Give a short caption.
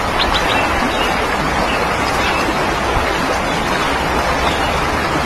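Steady rush of a flowing river.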